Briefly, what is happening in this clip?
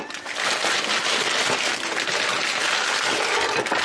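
A paper bakery bag with a clear plastic window crinkling and rustling as it is handled and pastries are pulled out of it.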